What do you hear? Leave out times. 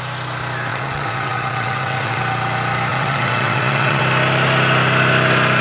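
ATV engine running at a steady pitch as the quad approaches, growing steadily louder.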